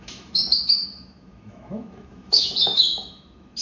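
Lovebird giving shrill, harsh chirps in three short bursts, agitated as a hand reaches into its box.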